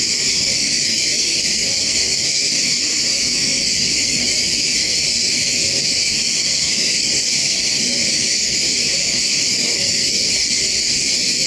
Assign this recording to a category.
Soundscapes > Nature